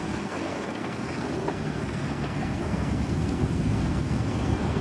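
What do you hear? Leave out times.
Heavy diesel trucks passing one after another in steady traffic: engines running under load with tyre and road noise.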